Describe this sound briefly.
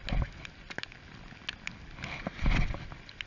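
Heavy rain: irregular sharp ticks of raindrops hitting the camera close up, over a soft steady hiss of rain on the river.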